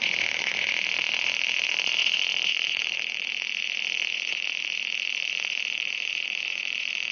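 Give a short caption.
TIG welding arc buzzing steadily while a joint on front-mount intercooler piping is welded.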